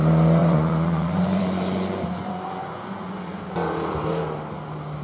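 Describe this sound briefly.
Race car engine driven hard through a series of corners, its pitch climbing under acceleration and dropping back for braking and gear changes several times over.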